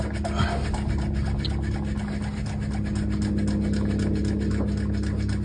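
Hand-primer plunger on a 12-valve Cummins lift pump being worked in repeated strokes to bleed air from the fuel system, giving faint scratchy clicks over a steady hum.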